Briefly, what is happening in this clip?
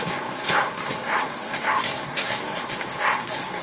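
Rough collie puppies about three months old whining and yipping in short squeaks as they play, with scuffling and clicks from paws on newspaper.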